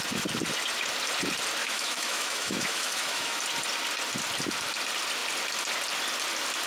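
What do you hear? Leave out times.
Steady rain falling.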